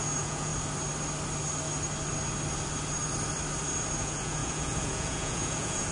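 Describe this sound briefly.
Jet airliner's turbines running during pushback: a steady high turbine whine over a broad rumble.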